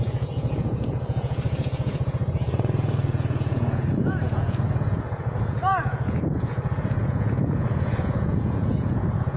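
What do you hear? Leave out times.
Small motorcycle engine running steadily under way, a continuous low drone with road and wind noise over it.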